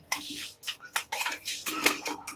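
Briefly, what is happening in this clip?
Steel hand trowel scraping and chopping through damp sand-and-cement mortar in short, irregular strokes.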